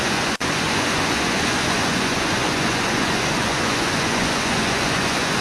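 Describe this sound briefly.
Steady rushing of the water at Brooks Falls on the Brooks River.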